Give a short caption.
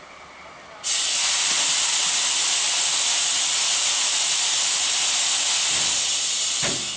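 Compressed air hissing out of the Ki 100 Russell snowplow car's air system as its plow gear is worked, in three blasts.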